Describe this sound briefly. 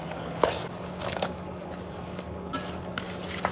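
Chicken drumsticks sizzling as they fry in oil in a Dutch oven.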